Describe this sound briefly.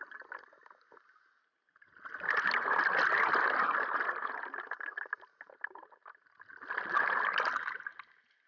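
Scuba diver breathing underwater.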